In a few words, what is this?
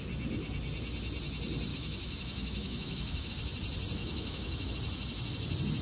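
cicada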